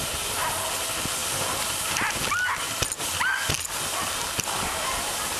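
Sled dogs yelping a few times, short rising cries about two to three and a half seconds in, over a steady hiss as the dog sled glides over the snow.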